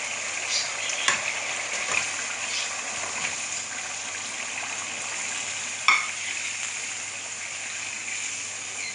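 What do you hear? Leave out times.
Spice masala sizzling in hot oil in a non-stick kadai, a steady frying hiss. A few short knocks and clicks sound over it.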